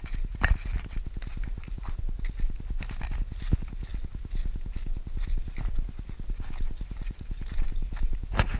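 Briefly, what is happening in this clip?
Footsteps of a person walking steadily on a dirt trail, a rhythmic clip-clop of small knocks, with a few sharper knocks now and then.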